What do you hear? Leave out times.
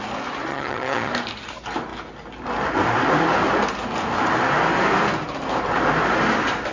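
Plastic toy trucks rolling down a corrugated metal sheet, their wheels rattling over the ridges.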